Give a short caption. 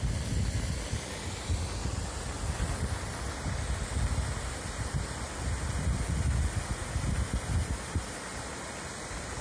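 Waterfall on a river.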